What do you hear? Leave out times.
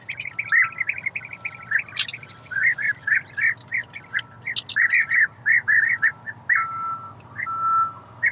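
European bee-eaters calling.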